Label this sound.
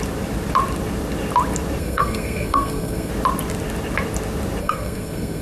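faucet drip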